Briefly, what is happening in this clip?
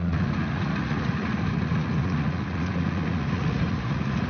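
Kubota DC-70 rice combine harvester running while it cuts rice, a loud, steady low engine hum under the noise of the cutting and threshing machinery.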